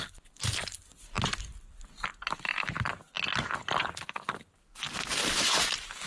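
River rocks being set down on a pile of stones, knocking together in a series of sharp clacks, followed about four and a half seconds in by a longer crunching scrape.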